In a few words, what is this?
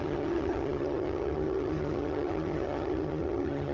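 engine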